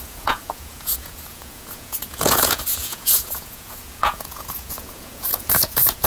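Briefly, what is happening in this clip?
A deck of cards being shuffled and handled: a few short bursts of cards sliding and riffling together, with a couple of sharp taps.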